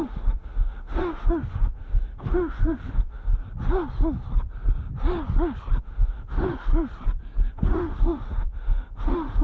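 A runner's heavy breathing in a steady rhythm: a pair of short voiced puffs about every second and a half, with low thumps underneath.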